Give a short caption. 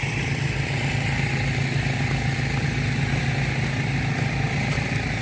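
Motor vehicle engine running nearby in street traffic.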